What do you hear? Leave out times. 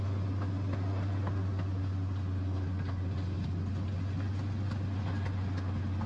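Miniature train running at a steady pace, a constant low drone with faint scattered clicks.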